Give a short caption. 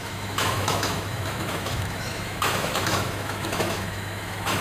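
A Chirag mono carton packing machine running.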